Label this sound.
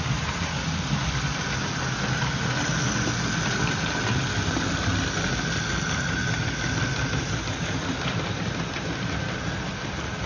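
model train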